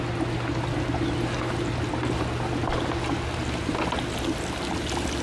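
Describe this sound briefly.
Bass pieces deep-frying in a cast-iron pot of hot oil: a steady sizzle with scattered crackles and pops.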